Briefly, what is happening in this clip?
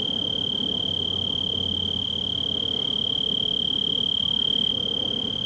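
A male tree cricket singing: a steady, unbroken high-pitched trill, made by its raised wings vibrating.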